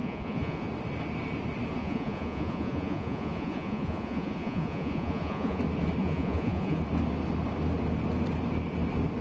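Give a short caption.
Cabin noise inside a Tokaido Shinkansen Nozomi bullet train running at speed.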